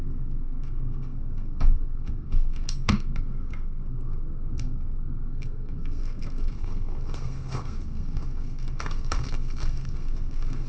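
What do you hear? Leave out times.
Wrapping being cut and torn off a sealed hockey card box, crinkling and tearing in irregular spurts, with a few knocks and a thump as the box is handled.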